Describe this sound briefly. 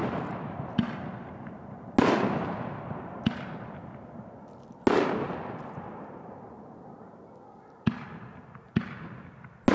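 Fireworks going off in a quick, irregular series: about fifteen sharp bangs, some much louder than others, each trailing off in a long echo.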